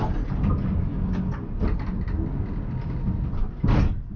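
Siemens Combino tram cab: a steady low rumble with several light knocks, and one loud clunk about four seconds in.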